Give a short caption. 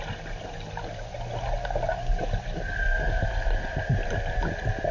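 Muffled underwater sound from a camera in a waterproof housing as a spearfisher swims below the surface: low water noise under a steady hum of several fixed tones.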